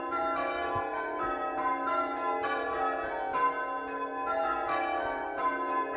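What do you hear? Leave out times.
Church bells rung in changes: a ring of eight tower bells, most of them cast by John Warner and Sons in the 1880s, striking one after another in a steady, even rhythm with a mellow tone.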